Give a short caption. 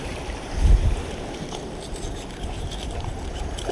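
Wind gusting on the microphone over surf washing around tidepool rocks.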